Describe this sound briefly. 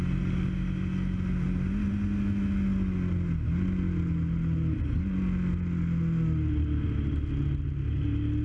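Motorcycle engine running under way, its note rising and falling with the throttle and dipping sharply several times, over steady wind rush on the microphone.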